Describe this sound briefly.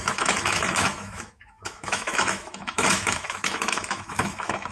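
A wooden spatula stirring and tossing creamy fusilli in a frying pan: a dense clatter of small clicks and scrapes in several spells.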